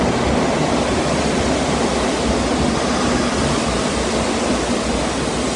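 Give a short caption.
Hanshin Railway electric train running into an underground station platform: a steady rush of wheels and air that eases a little as it slows.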